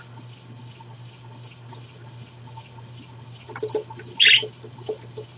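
Pet parakeets (budgerigars) in their cage: small clicks and taps, one short, loud chirp about two-thirds of the way in, and a sharp click near the end.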